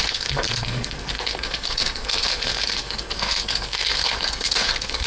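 Toy packaging crinkling as it is handled, with a run of small irregular clicks and two sharper snaps near the end.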